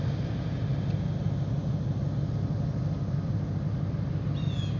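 Steady low rumble of a vehicle being driven, with a short high chirp about four and a half seconds in.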